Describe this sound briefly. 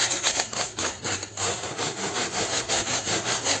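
Stiff hand scrub brush scrubbing a wet, soapy shag rug in rapid back-and-forth strokes.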